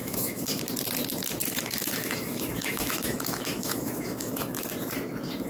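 Foil wrapper of a Pokémon Trick or Trade booster pack crinkling as it is picked up and handled, a run of faint, sharp crackles.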